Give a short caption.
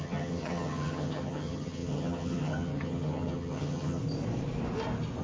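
Tobu 6050 series electric train heard from inside the passenger cabin while running: a steady rumble of wheels and running gear with the clickety-clack of rail joints.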